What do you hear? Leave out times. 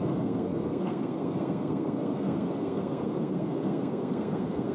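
Passenger coaches of a diesel-hauled train rolling past on the rails.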